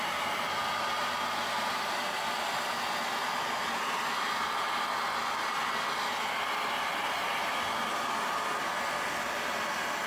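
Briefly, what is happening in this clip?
Handheld heat gun blowing steadily over wet acrylic paint, warming the silicone oil so that cells rise through the top layer.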